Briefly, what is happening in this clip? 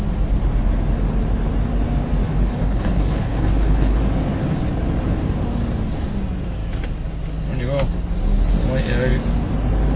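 Volvo FH16 750's 16-litre straight-six diesel heard from inside the cab, a steady low rumble whose pitch drifts up and down a little as the truck drives slowly through town traffic.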